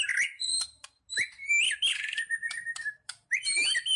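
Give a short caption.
Bornean white-rumped shama singing loudly.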